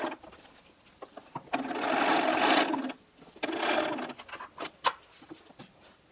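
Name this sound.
sewing machine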